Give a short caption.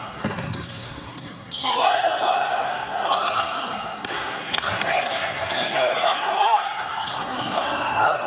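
Indoor basketball game: players' voices calling out over a basketball bouncing on the hardwood court, with sharp knocks scattered through, echoing in a large sports hall.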